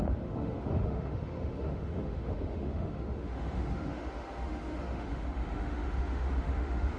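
Steady low rumble of the ferry MV Hrossey's diesel engines firing up for departure, with wind buffeting the microphone on the open deck.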